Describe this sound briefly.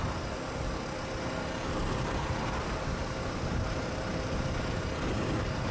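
Yamaha R125's 125 cc single-cylinder four-stroke engine running at a steady note while riding, over rumbling wind and road noise.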